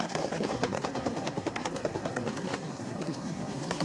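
Wheeled suitcases rolling over paving, a steady rumble broken by irregular clicks and rattles as the wheels cross bumps and joints.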